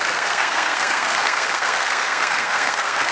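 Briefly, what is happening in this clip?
A large audience applauding.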